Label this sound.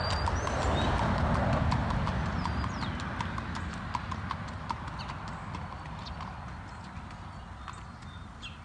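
horse hooves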